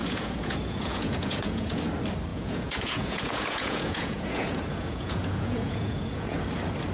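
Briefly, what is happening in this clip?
Twigs and dry leaves rustling and crackling as a PVC pole with a hook is pushed up through a tree's branches, in two bursts.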